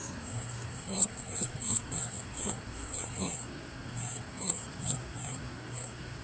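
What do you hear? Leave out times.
Northern cardinal nestlings begging for food: rapid, very high-pitched peeps in irregular runs.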